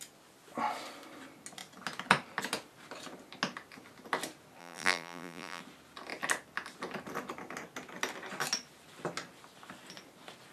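Irregular light metallic clicks and rattles as a loosened nut, the bearing cup of an e-bike freewheel hub, is turned off its left-hand thread by gloved fingers and lifted away.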